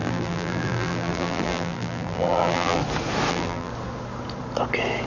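Hushed whispering, with a louder breathy stretch about two and a half seconds in. A few sharp clicks of handling come near the start and again about four and a half seconds in.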